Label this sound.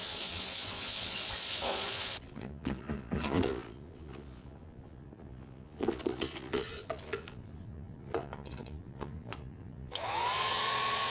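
hair dryer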